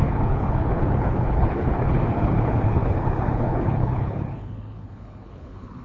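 Suzuki GS150 single-cylinder four-stroke engine running while riding, with road noise. About four and a half seconds in it cuts off abruptly to a much quieter background.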